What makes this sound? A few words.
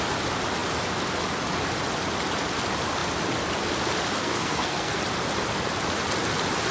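stream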